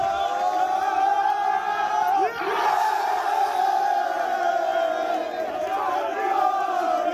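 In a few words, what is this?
team cheering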